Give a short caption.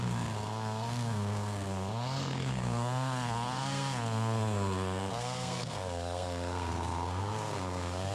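Gas string trimmer (weed whacker) running while cutting tall grass and weeds, its engine speed rising and falling again and again as the throttle is worked.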